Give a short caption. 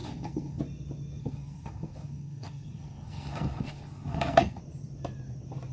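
Ryobi cordless impact driver driving a screw into a wooden planter box in two short runs.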